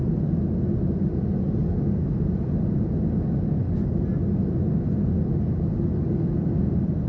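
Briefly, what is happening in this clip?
Steady low cabin roar of a Boeing 737-700 in flight, its CFM56 jet engines and the rushing airflow heard from a window seat by the wing.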